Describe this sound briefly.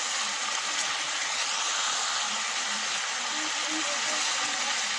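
Whole spiced chicken frying in hot oil in a pan: a steady sizzle, with a few brief clicks and scrapes of the metal spatula turning it.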